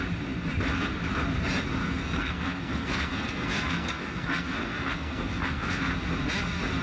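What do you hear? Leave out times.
A line of motocross dirt bikes at the starting gate, engines running with uneven throttle blips.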